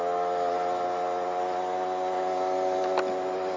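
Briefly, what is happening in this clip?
Rieju RS2 Matrix Pro motorbike engine running at a steady speed while riding, a steady buzzing hum that holds one pitch.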